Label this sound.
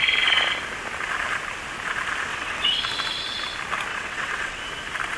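Japanese robin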